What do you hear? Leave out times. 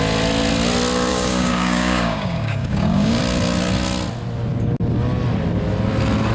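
Off-road vehicle engines revving hard in mud, their pitch climbing and dropping again and again with each burst of throttle.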